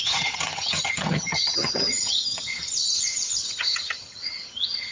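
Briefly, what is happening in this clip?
Plastic toy fruit pieces being handled and pulled apart at their Velcro joins: sharp plastic clicks and knocks and a few short Velcro rasps. Underneath runs a steady, evenly repeating insect chirping with occasional bird calls.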